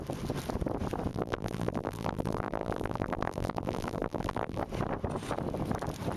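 Wind rushing over the microphone of a camera riding on a moving dog sled, with the sled scraping and rattling over snow. Many small knocks run through a steady, loud rush.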